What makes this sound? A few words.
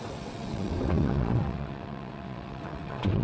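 metro train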